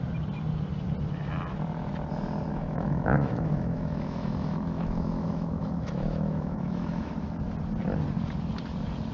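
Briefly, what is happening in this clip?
Electric RC P-39 warbird model flying at a distance, its motor and propeller a faint, steady hum.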